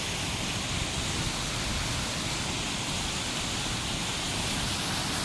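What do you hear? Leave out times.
Steady rush of a waterfall cascading through a rock channel into a pool, with a low rumble underneath.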